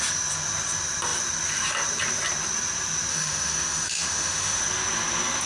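Gas stove burner running faintly under an empty aluminium saucepan: a steady low rumble, with a few light ticks, the clearest about one and a half and three and a half seconds in.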